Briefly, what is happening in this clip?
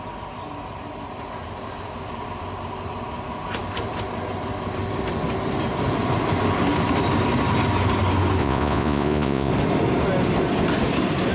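A diesel-hauled passenger train passing close by on the adjacent track.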